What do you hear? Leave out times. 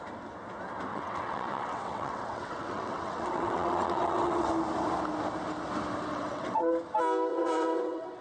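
EMD F7 diesel locomotive running past.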